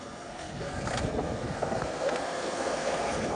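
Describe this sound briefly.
Skateboard wheels rolling over smooth concrete in a continuous rumble, heard up close as the board passes. Several sharp clacks of the board hitting the ground are scattered through it.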